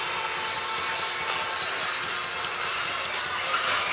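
Radio-controlled off-road buggies running on a dirt track: a steady, even whir with no clear pitch.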